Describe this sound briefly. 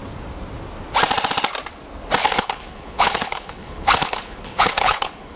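G&P Magpul M4 CQB airsoft electric rifle (AEG) firing on full auto.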